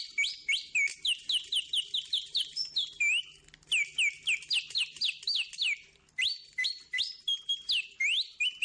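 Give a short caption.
A 120-year-old mechanical singing-bird movement running: its bellows-blown whistle imitates birdsong in fast trills of repeated chirps and rising and falling glides. The phrases are broken by short pauses.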